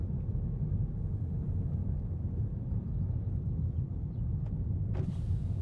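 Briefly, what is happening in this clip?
Steady low rumble of a car driving along a lane, engine and tyre noise.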